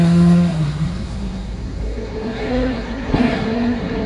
新庄隧道, Shitan Township - motorcycle
Near the tunnel entrance, Next to the road, Holiday early morning, Very heavy locomotives on this highway, Cicadas call, Binaural recordings, Sony PCM D100+ Soundman OKM II
Miaoli County, Taiwan, 24 September 2017